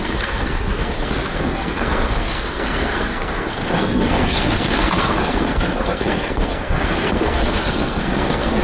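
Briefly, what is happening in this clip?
Mountain bike ridden along a wet, muddy dirt trail.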